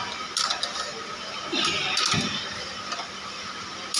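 Sparse sharp metal clicks and taps from a long socket bar working on the crankshaft pulley bolt while the engine is turned by hand after a timing-belt change, with a loud double click near the end.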